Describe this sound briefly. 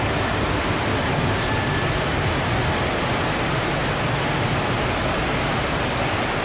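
Steady hiss of very heavy tropical rain pouring down.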